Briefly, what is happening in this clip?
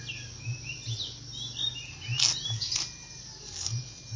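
Small birds chirping in short bursts, several times over.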